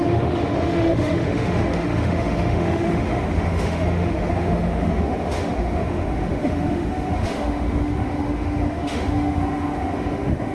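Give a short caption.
Railway turntable rotating with a small steam tank locomotive on its bridge: the drive runs with a steady hum and whine.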